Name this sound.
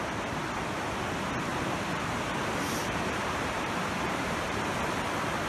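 river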